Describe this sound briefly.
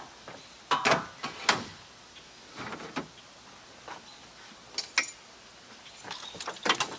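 Clicks and clanks of metal hardware as clamps are fitted and tightened to hold an aluminum angle rail onto a pickup's bed rail.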